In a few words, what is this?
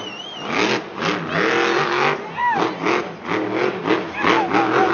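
monster truck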